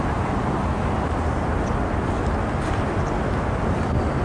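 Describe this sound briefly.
Steady low outdoor rumble with no distinct events, the even background hum of a city.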